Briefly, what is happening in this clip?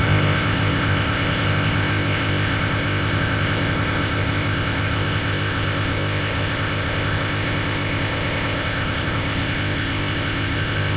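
Steady low electrical hum, like mains hum picked up by the recording, with a constant hiss over it.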